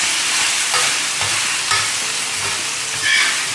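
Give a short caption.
Boneless chicken pieces with ginger-garlic paste frying in oil on a tawa, a steady sizzle, with a perforated steel spoon scraping and tapping against the griddle several times as the pieces are stirred. The sizzle is the sign that the water the chicken released has cooked off and the pieces are now frying in the oil.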